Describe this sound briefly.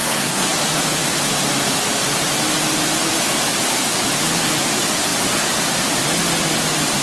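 Large waterfall: a steady, unbroken rush of falling water.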